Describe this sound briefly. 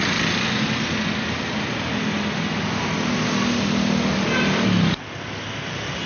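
City street traffic: motorcycles and cars driving past close by, engines running, swelling and fading as each passes.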